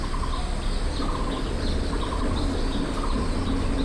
Bird call, Traffic sound, Construction sound
Binaural recordings, Sony PCM D100+ Soundman OKM II
14 March 2018, 10:29